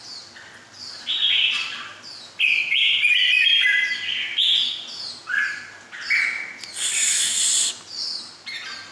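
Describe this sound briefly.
Caged red-whiskered bulbul singing.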